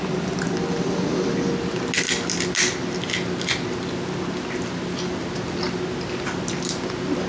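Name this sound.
crab shell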